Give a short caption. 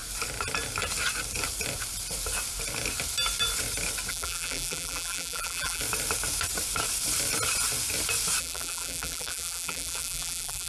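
Diced onion, spring onion and garlic sizzling in hot oil in a nonstick wok, stirred and scraped with a wooden spoon.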